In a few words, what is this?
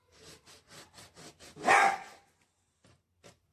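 dog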